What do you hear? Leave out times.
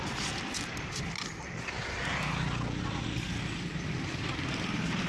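Street traffic going by.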